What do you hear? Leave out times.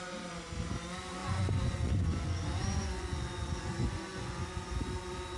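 DJI Phantom 4 quadcopter's propellers buzzing as it hovers close by, a steady whine of several pitches that waver slightly, with gusts of wind rumbling on the microphone.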